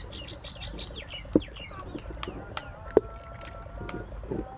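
Birds chirping and twittering, busiest in the first couple of seconds, over a steady high insect drone. A few sharp knocks cut through, the loudest just past the middle: a wooden spoon striking the clay handi as thick haleem is stirred.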